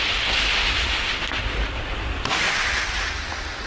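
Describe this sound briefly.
Five-shot roman candle firing.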